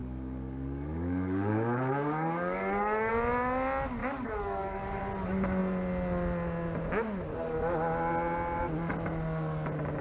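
Yamaha XJ6 inline-four motorcycle engine with a de-baffled exhaust accelerating under way: the revs climb steadily for about four seconds, dip briefly at a gear change, then hold steady, with another short shift about six and a half seconds in.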